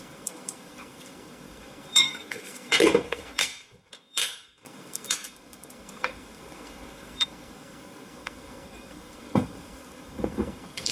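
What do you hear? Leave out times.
A plastic food container and a spoon clink and tap against a glass mixing bowl as yogurt dressing is stirred, in scattered knocks.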